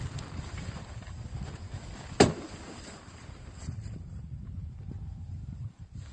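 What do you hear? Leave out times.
Wind rumbling on the microphone while an ice-fishing shanty's fabric and frame are handled, with several sharp knocks as the shelter is pulled up from its sled base.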